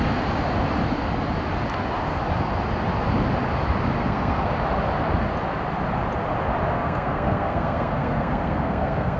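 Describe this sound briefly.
Twin-engine jet airliner passing low overhead on final approach.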